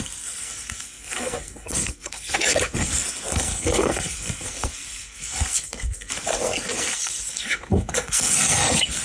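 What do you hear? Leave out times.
Paper inner sleeve and cardboard jacket of a vinyl LP rustling and sliding as they are handled.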